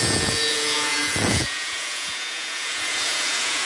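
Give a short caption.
Dekton DK-AG850 850 W angle grinder cutting through a galvanised steel square tube with a thin cut-off disc: a steady motor whine under a harsh grinding hiss.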